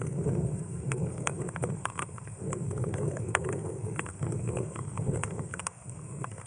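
Desert rainstorm: scattered raindrops ticking sharply close by over a low, rolling rumble of thunder that eases about two-thirds of the way through and builds again near the end.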